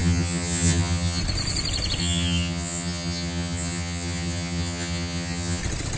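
Steady low outdoor rumble, like wind on the microphone or a distant motor, with a short high chirping trill about one and a half seconds in.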